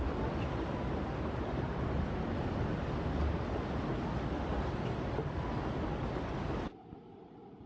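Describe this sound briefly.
Rushing whitewater in a river rapids ride's concrete channel, loud and steady.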